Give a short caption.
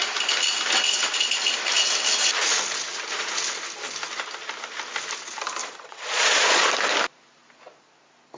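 Cornflakes poured from a plastic bag into a glass canister.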